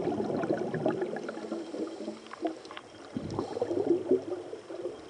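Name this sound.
scuba bubbles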